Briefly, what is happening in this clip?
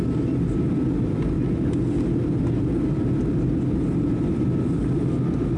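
Boeing 737-800 cabin noise heard from a window seat: the steady roar of the CFM56 turbofans and airflow during the descent on approach.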